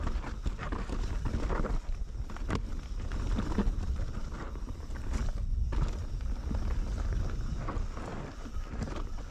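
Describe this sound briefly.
Mountain bike riding down a rough forest trail, picked up by a handlebar-mounted action camera: a steady rumble of tyres and wind on the microphone, with constant rattling and knocking from the bike over the bumps.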